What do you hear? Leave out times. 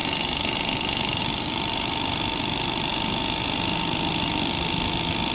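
Panasonic heat pump's compressor running with a steady mechanical whirr and several high, steady whines over it. The owner takes the compressor to be defective.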